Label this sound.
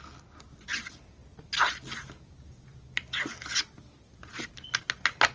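slime stirring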